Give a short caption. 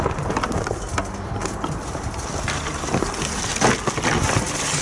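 Footsteps through overgrown undergrowth: irregular crunching steps on twigs and debris.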